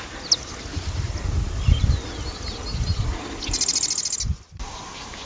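Grass wren singing: a quick dry trill at the start, a single high note about half a second in, then a higher, buzzy trill near the end.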